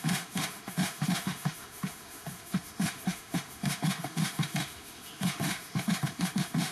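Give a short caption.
Quail pecking grain off cardboard.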